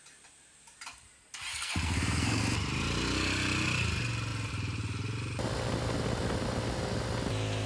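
A three-wheeled motorcycle's engine starts about a second in and then runs loud and steady as the trike rides off, its note shifting a couple of times.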